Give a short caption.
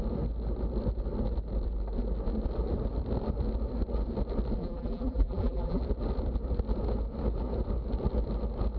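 Steady wind rush and rolling noise on the microphone of a camera carried with a bicycle in a road race, unbroken and heaviest in the low rumble.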